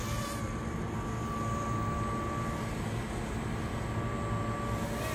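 Sharper Image DX-2 toy quadcopter buzzing in flight: a steady propeller whine whose thin high tone fades in and out, over a low steady hum.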